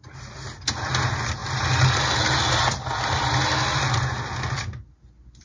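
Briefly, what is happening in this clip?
Rivarossi HO-scale GE U25C model locomotive running on the track, its motor and drive shaft giving a steady mechanical whir that the owner calls a little noisy. It starts haltingly, which he puts down to some stiction from sitting unused.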